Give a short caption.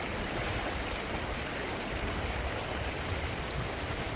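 Shallow river flowing over rocks: a steady rushing of running water.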